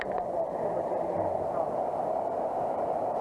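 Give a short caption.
Waterfall rushing steadily.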